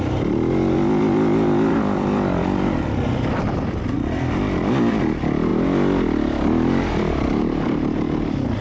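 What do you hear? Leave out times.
Yamaha YZ450F dirt bike's 450 cc single-cylinder four-stroke engine running hard off-road. The revs keep rising and falling with the throttle throughout.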